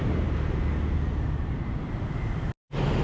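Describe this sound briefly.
Busy road traffic passing close by: cars and a bus running in slow, heavy traffic, a steady mix of engine rumble and tyre noise.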